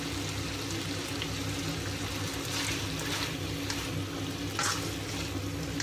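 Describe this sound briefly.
Eggplant and minced pork frying in a wok, a steady sizzle over a steady low hum.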